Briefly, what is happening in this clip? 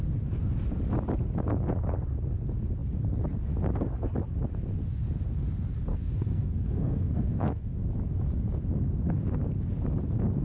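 Strong sea wind buffeting the camera microphone in a steady low rumble, with surf washing and splashing against rocks below in irregular brief surges.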